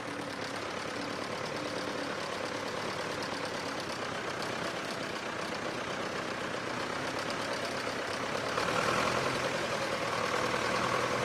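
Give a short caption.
Several vintage tractor engines, among them a blue Fordson and a grey Ferguson, chugging as the tractors climb out of a ford and drive past one after another.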